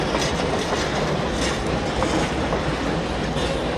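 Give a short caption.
Railroad passenger coaches rolling past close by: a steady rumble of wheels on the rails with occasional sharp clicks and clanks.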